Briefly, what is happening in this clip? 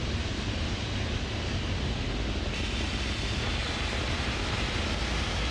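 Falcon Heavy's 27 Merlin 1D engines heard from the ground during ascent.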